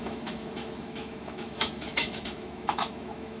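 Scattered light clicks and clinks of kitchen things being handled, irregularly about two or three a second, over the steady hum of a room fan.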